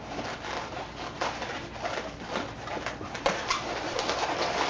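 Inflated latex 260 twisting balloons rubbing against each other and against the hands as they are twisted and wrapped together, a steady rubbing with a couple of sharp ticks about three and a half seconds in.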